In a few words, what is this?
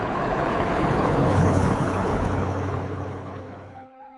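car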